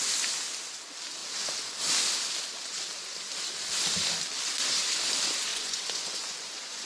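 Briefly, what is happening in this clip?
Rustling of leaves and plant stems as wild greens are picked by hand, coming in swells.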